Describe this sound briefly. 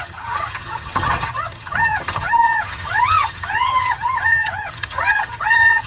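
Newborn German Shepherd puppies crying.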